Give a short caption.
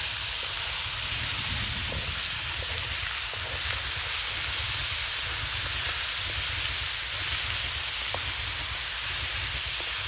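Chicken pieces and shallots sizzling steadily in hot oil in a large aluminium wok, stirred with a wooden stick.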